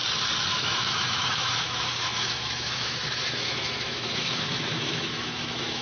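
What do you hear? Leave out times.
Bing table-top electric toy train, a late-1920s tinplate set, running around its track: a steady whirr and rattle of the small motor's gears and the tin wheels on tinplate rails. It swells and eases as the train circles the loop.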